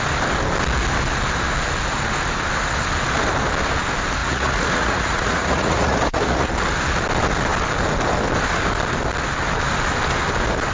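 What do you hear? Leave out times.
Car driving along a lane: continuous engine and tyre-on-road noise, loud and steady, heaviest in the deep range.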